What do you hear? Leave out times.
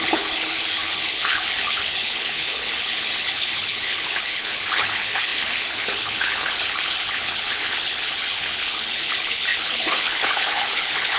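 A steady rushing hiss at an even level, with a few faint knocks as pieces of mutton are laid into a steel pot.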